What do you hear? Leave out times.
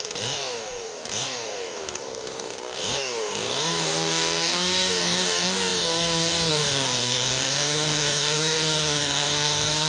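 Farmertec Holzfforma G444 two-stroke chainsaw idling and blipped briefly to high revs and back several times.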